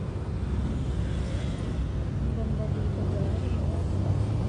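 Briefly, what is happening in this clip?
Steady road and engine noise heard from inside a moving car: a low hum with faint voices over it.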